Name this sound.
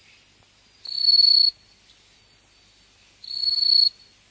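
cricket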